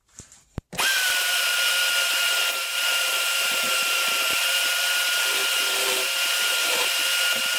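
A drill powering a homemade mini lathe switches on about half a second in and runs at a steady speed with a constant high whine, while a hand file scrapes the spinning horn ramrod tip.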